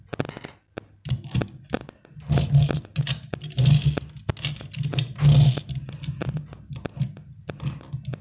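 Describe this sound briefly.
Plastic Lego bricks clicking and snapping together by hand, with loose pieces knocking and scraping on a wooden tabletop as they are picked through. Many short clicks, broken by a few louder spells of rattling and scraping.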